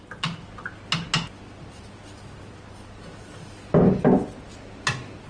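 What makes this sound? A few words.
glass jar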